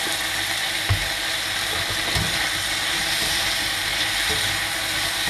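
Pangasius fish pieces and celery sizzling in a frying pan in a sauce, stirred with a spatula; two knocks of the spatula against the pan about one and two and a half seconds in.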